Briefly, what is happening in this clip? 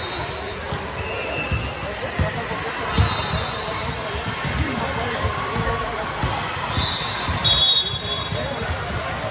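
Busy gym hall during volleyball play: a steady echoing hubbub of spectators' and players' voices.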